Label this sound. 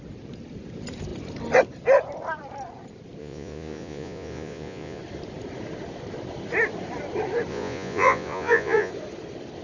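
dog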